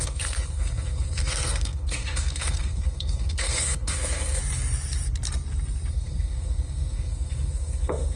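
Aerosol can of WD-40 sprayed through its straw onto a chainsaw chain in short, irregular bursts of hiss, the can nearly empty. A steady low hum runs underneath.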